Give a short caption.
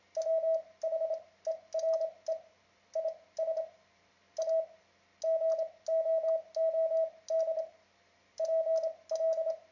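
Morse code sent on an iambic paddle key: a single steady mid-pitched sidetone keyed in quick dits and dahs, run together into letter and word groups with short pauses between them. The paddle's contacts click faintly with the elements.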